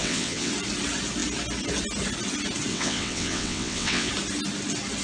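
Onions sizzling steadily as they brown in hot oil in a pan, the first stage of a gravy, with one light tap about four seconds in.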